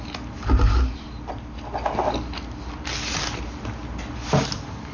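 Close-miked eating sounds: chewing and handling of a stacked chicken sandwich and its paper wrapping. There is a low thump about a second in and a brief rustle around three seconds in.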